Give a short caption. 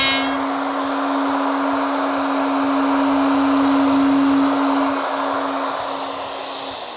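Ryobi 2 HP plunge router running steadily at high speed, its bit cutting a fin-box slot into a polyurethane foam surfboard blank through an aluminium routing jig.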